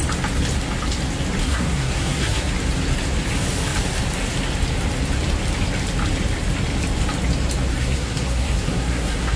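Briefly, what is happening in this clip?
Batter-coated chicken wings deep-frying in hot oil in a pan: a steady sizzle with constant small crackles.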